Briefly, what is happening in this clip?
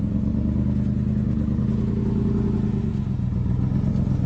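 Two classic-car V8 engines one after the other. First a low, steady rumble that grows louder as the car rolls closer.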